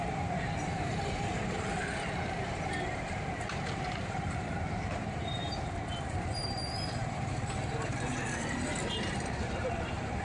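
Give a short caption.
Vehicle engines running with a steady low rumble. After an abrupt cut, street traffic sound takes over.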